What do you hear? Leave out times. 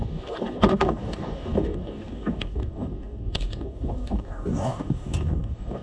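Wind buffeting the microphone and water lapping against a small boat's hull, with scattered clicks and knocks of handling a fish.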